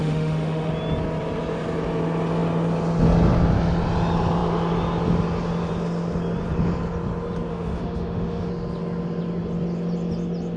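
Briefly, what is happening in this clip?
Wind buffeting the microphone on an open boat.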